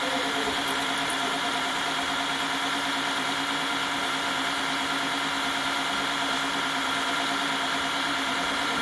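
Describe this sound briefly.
Tineco wet-dry floor-washing vacuum running its self-cleaning cycle in the charging dock: a steady motor hum with several constant whining tones.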